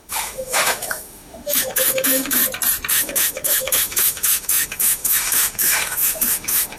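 Brush scrubbing a surface in quick back-and-forth strokes, about four a second, each a short scratchy hiss, after two slower strokes in the first second.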